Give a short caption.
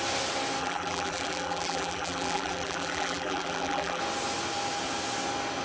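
Large vertical face lathe turning a big metal ring: a steady machine hum with two held whining tones.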